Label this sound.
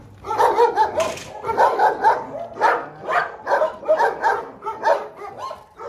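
dog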